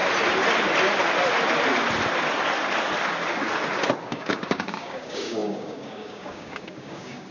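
Audience applause with voices mixed in, dense at first, then breaking up into a few scattered claps about three and a half seconds in and dying away under chatter.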